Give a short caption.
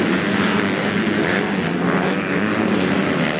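Several motocross bikes racing, their engines revving hard in overlapping waves that rise and fall in pitch as the riders pass and take the jump.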